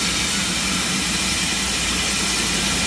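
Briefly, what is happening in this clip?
BR Standard Class 4MT 2-6-0 steam locomotive No. 76084 standing in steam, giving a steady hiss of escaping steam that rises and falls in steps, with a faint low hum underneath.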